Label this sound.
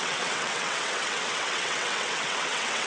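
rushing water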